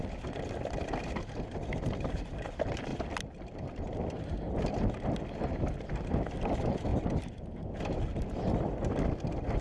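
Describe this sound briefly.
Mountain bike clattering and rattling fast down a rough dirt trail, a dense run of knocks from the frame, chain and tyres over roots and rocks, with a heavy rush of wind on the mounted camera's microphone.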